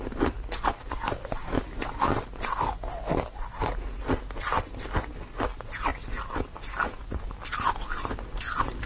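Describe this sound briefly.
Ice blocks being bitten and chewed at close range, a dense, unbroken run of crunches and crackles.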